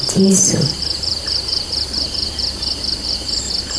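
Crickets chirping faintly and steadily in a fast, even pulse, behind a woman's voice that ends within the first second.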